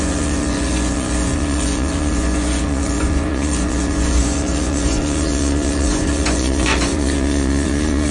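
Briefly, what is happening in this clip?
Magnetic aquarium algae cleaner rubbing and scraping over the tank glass, faint.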